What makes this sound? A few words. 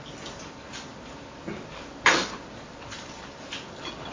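tableware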